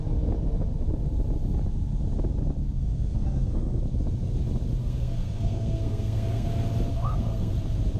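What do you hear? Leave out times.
Fishing boat's outboard motor running steadily while underway, with wind rushing over the microphone.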